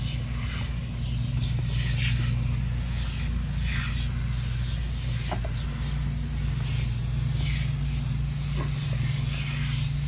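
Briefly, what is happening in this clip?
Aerosol can of Simple Green foam cleaner spraying in repeated short hissing bursts as foam is laid over an aluminum engine block, over a steady low hum.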